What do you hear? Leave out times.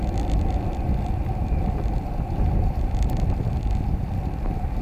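Wind buffeting the microphone of a camera on a moving road bicycle, a continuous heavy low rumble mixed with road noise.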